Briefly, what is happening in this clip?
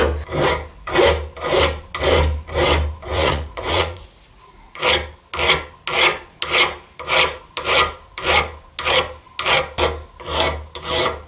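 Flat hand file rasping across the steel head of an old hand-forged hammer clamped in a bench vise, smoothing off rust and pitting.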